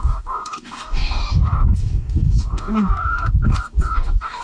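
Farm animals calling, including a high call with a wavering pitch, over scattered knocks and low thumps.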